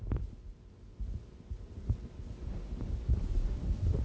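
Irregular low thuds of a man's footsteps and clothing movement, with a few faint clicks.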